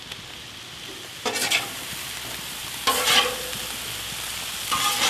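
Chicken and broccoli sizzling on a hot flat-top griddle while a metal spatula scrapes across the cooking surface three times to lift the cooked chicken off.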